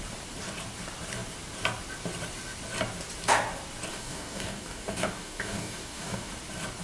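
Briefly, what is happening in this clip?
Scattered light clicks and taps of metal parts being handled while a bandsaw's upper blade guide assembly is taken apart.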